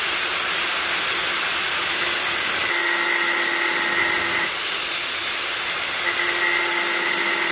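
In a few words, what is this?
grinder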